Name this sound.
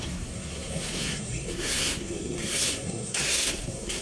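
ambience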